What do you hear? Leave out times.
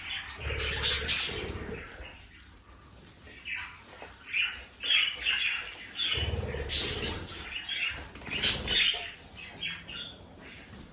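A flock of budgerigars chirping and chattering without pause.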